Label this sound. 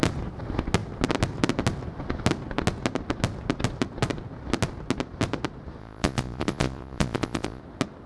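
fireworks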